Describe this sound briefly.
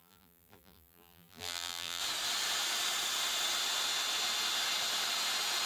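Power drill boring a hole.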